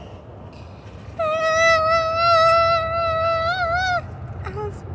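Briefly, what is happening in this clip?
A child's voice singing long held wordless notes with no instrumental backing.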